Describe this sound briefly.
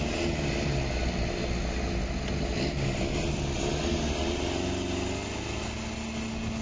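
Off-road 4x4 engine revving up and down under load while towing a stuck vehicle through deep snow on a rope.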